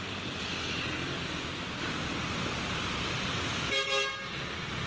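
Karya Bintang Mandiri 'Joker' coach bus pulling out with its diesel engine running, and one short horn toot about three and a half seconds in.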